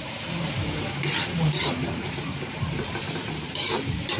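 Octopus pieces sizzling in a metal wok as they are stir-fried with a metal spatula, mixing in the freshly added seasoning; the spatula scrapes and knocks against the pan several times over a steady frying sizzle.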